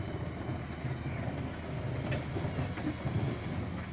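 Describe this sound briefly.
Refuse truck's diesel engine running steadily while its Terberg hydraulic bin lifter raises a wheelie bin, tips it into the Heil Powerlink hopper and lowers it again. Several sharp clanks and bangs of the plastic bin against the lifter and hopper are heard over the engine.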